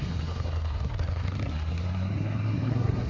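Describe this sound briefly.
Harley-Davidson Softail Deluxe's air-cooled V-twin running through Vance & Hines Straight Shots slip-on mufflers while riding.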